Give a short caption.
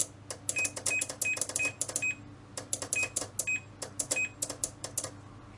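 Rapid, irregular clicking from an energised automotive fuse-box relay. Over it, a multimeter's continuity beeper gives short, broken chirps in scattered clusters. The relay's contact connects only for moments instead of staying closed: a bad, burnt contact.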